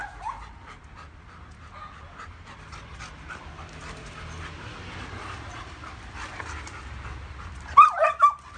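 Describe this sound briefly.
Two dogs, a German Shepherd and a Doberman, playing: panting, broken by a few short, sharp barks.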